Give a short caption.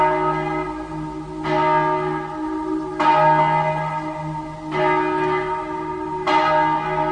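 A single large church bell, the 1,203 kg E-flat bell cast by Carlo Chiappani in 1906, swung full circle in the Tyrolean manner.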